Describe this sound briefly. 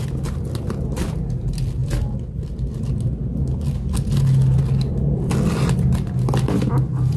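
A box cutter slitting packing tape and cardboard, with irregular scratching and the crinkle of plastic wrapping. A steady low hum runs underneath.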